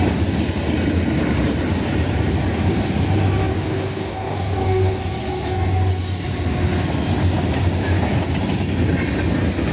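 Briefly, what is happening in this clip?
Freight cars of a mixed freight train (tank cars, covered hoppers and boxcars) rolling past, with a steady rumble and clatter of steel wheels on the rails.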